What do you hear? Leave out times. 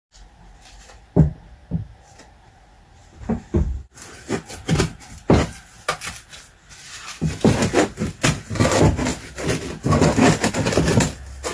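Parts of an old pressure gauge being handled on a workbench: scattered knocks and clinks of cast iron and sheet steel.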